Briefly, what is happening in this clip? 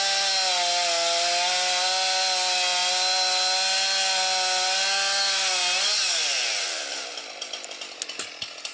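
Two-stroke chainsaw revving up and running at full throttle as it cuts into an ash trunk, its pitch sagging a little under load.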